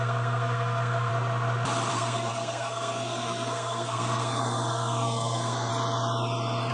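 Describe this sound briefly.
Metal lathe running with a steady motor hum while turning a small metal ferrule for a cable adjuster.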